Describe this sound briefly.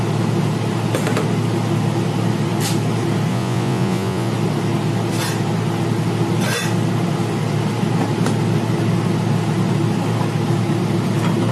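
Steady low mechanical hum of kitchen equipment running.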